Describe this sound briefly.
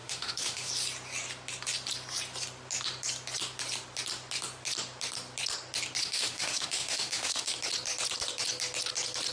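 Metal taps on tap shoes striking a hard floor.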